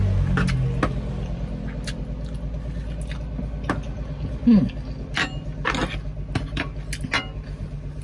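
Close-up eating sounds: chewing and wet mouth smacks with scattered sharp clicks, over a steady low hum inside a car's cabin.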